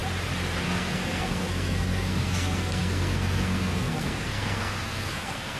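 A low, steady engine hum that swells toward the middle and fades about four seconds in, like a motor vehicle passing at a distance.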